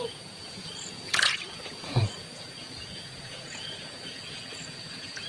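Hand splashing and sloshing in shallow, muddy pond water, with two short splashes about one and a half seconds in. A brief wavering call is heard at the very start, and a steady, high insect drone with small chirps runs underneath.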